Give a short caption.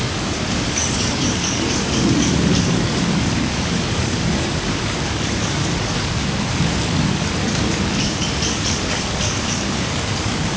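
Light rain falling on trees, a steady patter of drops.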